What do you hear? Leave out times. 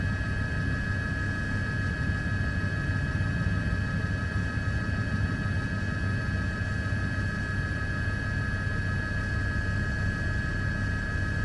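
Steady engine drone heard from aboard the filming aircraft: a constant low rumble with several high, steady whining tones over it, never changing.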